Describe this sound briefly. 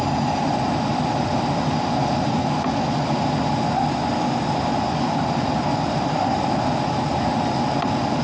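Central air-conditioning system running steadily and cooling normally.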